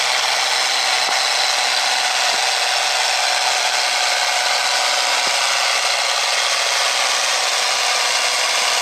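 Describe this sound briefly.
A turbocharged International Harvester farm tractor's diesel engine runs hard under full load, pulling a weight-transfer sled through the dirt. The mechanical din stays loud and steady throughout.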